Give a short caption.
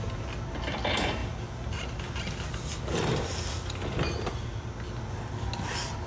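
A heavy steel Steer Smarts Yeti drag link being picked up off a concrete floor and offered up into the steering under a Jeep Wrangler JK.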